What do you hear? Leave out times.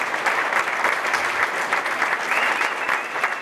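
Audience applauding.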